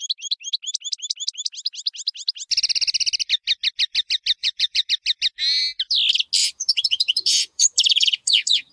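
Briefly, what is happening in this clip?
European goldfinch of the large 'Major' type singing: fast, high twittering phrases and rapid trills.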